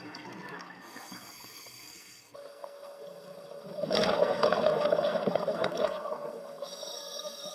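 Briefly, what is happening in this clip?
Scuba diver breathing through a regulator, heard underwater.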